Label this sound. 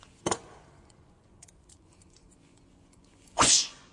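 man's voice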